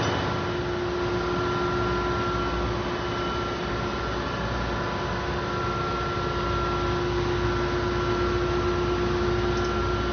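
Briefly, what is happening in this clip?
Ship's engine-room machinery running: a steady drone with two constant tones, one mid-pitched and one higher, over a noisy hum.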